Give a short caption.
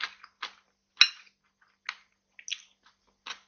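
Close-miked chewing of a mouthful of rice and cooked vegetables: a steady run of small wet mouth clicks and crackles. Now and then a metal spoon scoops against the ceramic bowl.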